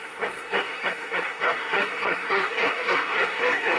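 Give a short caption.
Steam locomotive working hard uphill.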